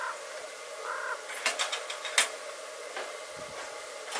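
Two short, faint bird calls about a second apart, then a scattering of faint sharp clicks and ticks.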